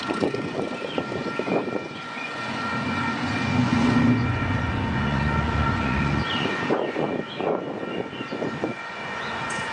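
Freight train approaching behind its diesel locomotive. A low, steady pitched sound starts about two seconds in and cuts off abruptly about four seconds later, against several steady high ringing tones that continue throughout.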